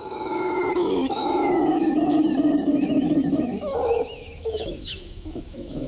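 Howler monkey howling: one long, deep call for about the first three seconds, then shorter, broken calls.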